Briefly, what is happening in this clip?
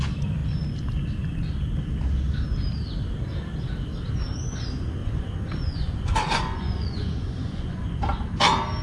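A small bird calls over and over with short, high, downward-sliding chirps over a steady low outdoor rumble.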